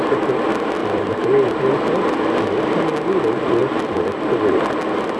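Steady road and tyre noise of a car at highway speed, heard inside the cabin, with a muffled talk-radio voice running faintly underneath.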